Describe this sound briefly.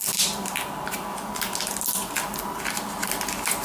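Foil packet of modelling dough crinkling as soft white dough is pinched out of it and pressed into a thin plastic mould, in irregular crackles and small taps. A faint steady hum runs underneath.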